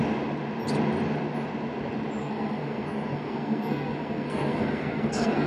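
Horror TV trailer soundtrack playing back: a low steady drone, with brief hisses about a second in and again near the end.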